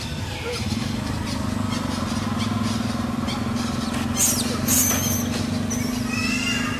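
Two sharp, shrill monkey squeals about halfway through, followed a second later by a short run of wavering calls, over a steady low hum.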